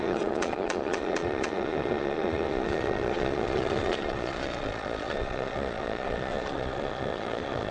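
Radio-controlled wheel loader working its bucket, its small electric hydraulic pump running with a thin steady whine that stops about four seconds in. A few sharp clicks and knocks come in the first two seconds.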